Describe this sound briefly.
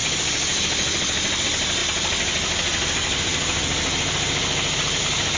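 Large sawmill band saw and its drive machinery running steadily, a continuous low engine-like rumble with a hiss over it.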